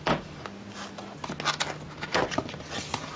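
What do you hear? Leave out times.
Hands unpacking a small cardboard box: irregular clicks, taps and paper rustling as the box flaps are handled and a paper instruction leaflet is leafed through, over a steady low hum.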